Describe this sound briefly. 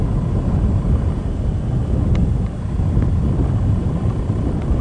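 Steady low rumble of wind buffeting the microphone, with a couple of faint ticks.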